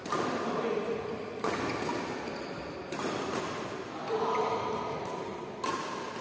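Badminton rackets striking a shuttlecock in a rally, about five sharp cracks a second or so apart, each echoing in a large indoor hall.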